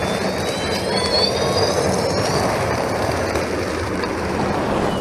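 Audi e-tron prototype electric SUV climbing a steep snow slope on spiked tyres: a high electric-motor whine rising slowly in pitch over the first few seconds, above a steady rushing noise.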